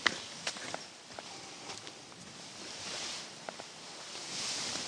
Sainte-Anne, Martinique - Trace des Caps
Sur le sentier reliant Sainte Anne à la plage des Salines, on entend l'océan en contre-bas, un hors bord, des oiseaux, en final l'appel d'une femme.